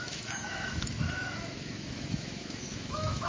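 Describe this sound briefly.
Shallow pond water splashing and sloshing as a hand works through it, over a low rumble.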